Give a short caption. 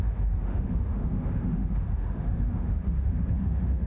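Inside a Bogdan A09204 city bus on the move: the diesel engine rumbles under steady road noise.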